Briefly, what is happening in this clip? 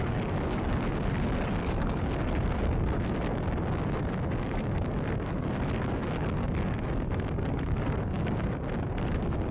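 Steady rush of wind buffeting the microphone, over the road and engine noise of a moving vehicle.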